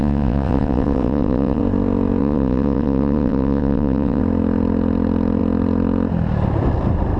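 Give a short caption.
1986 Honda 125cc dirt bike's single-cylinder engine under way.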